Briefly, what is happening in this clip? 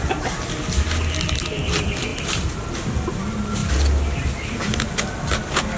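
A knife cutting into a raw purple cabbage, its blade cracking through the crisp leaves in many short snaps, while chickens cluck in the background.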